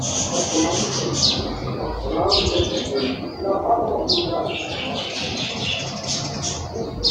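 A metal spoon stirring and scraping through thick masala in a metal pot. It makes five scraping strokes with uneven gaps of one to three seconds.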